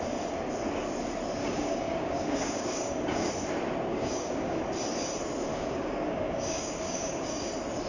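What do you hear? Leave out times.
Ezh3-type metro train running between stations, heard from inside the passenger car.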